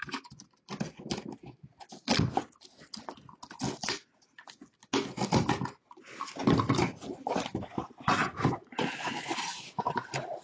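Box cutter slicing packing tape on a sealed cardboard shipping case, followed by irregular scraping, tearing and rustling of cardboard as the flaps are pulled open.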